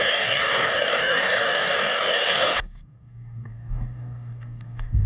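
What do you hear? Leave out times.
Underwater pressure-washer jet running steadily, a loud even hiss with steady tones, as it blasts a stainless steel intake pipe clean.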